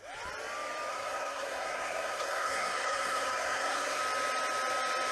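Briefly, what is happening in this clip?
A few faint handling taps.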